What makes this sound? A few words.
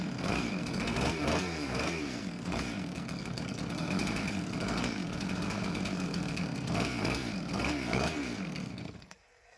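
chainsaw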